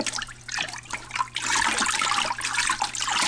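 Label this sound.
fish splashing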